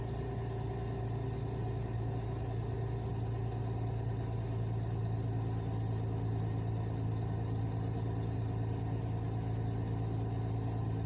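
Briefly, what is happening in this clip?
Truck's diesel engine running steadily.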